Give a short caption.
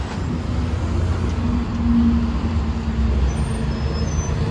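A 2017 Gillig Low Floor 40-foot transit bus pulling away from a stop and driving off.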